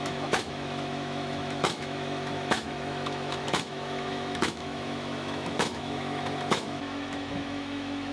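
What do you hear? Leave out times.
Hammer driving nails to fasten wire lath mesh to log walls.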